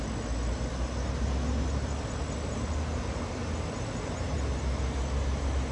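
Steady outdoor background noise with a low, fluctuating rumble underneath.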